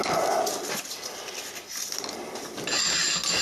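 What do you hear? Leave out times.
A sheet of paper rustling and rubbing as it is worked between the slitting saw's teeth and the workpiece to touch off the saw, with scattered light clicks of hand handling.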